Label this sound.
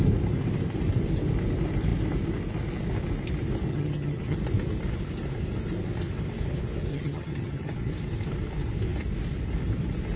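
thunder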